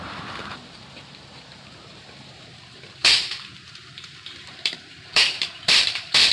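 Toy cap gun firing its caps: one sharp crack about three seconds in, then a run of sharp cracks about two a second near the end.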